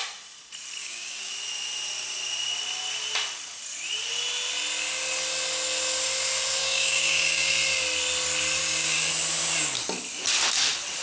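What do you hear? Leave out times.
Syma S107G micro RC helicopter's motors and coaxial rotors whining in two runs.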